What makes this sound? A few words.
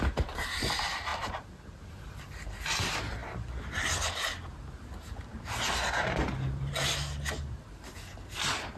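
paper pages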